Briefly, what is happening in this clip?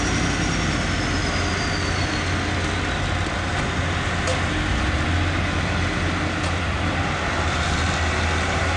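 Heavy diesel engine of earthmoving machinery running steadily under load.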